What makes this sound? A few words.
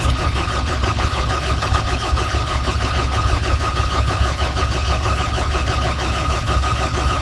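forklift engine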